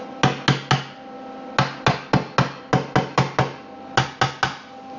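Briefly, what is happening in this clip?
Hammer blows on a sheet-steel motorcycle seat pan, reshaping the metal: sharp metal clanks in two runs.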